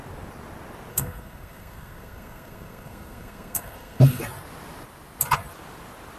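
A few sharp computer mouse clicks: one about a second in, one just before four seconds, and a quick double click about five and a half seconds in. Between them comes a short low murmur, over faint room tone.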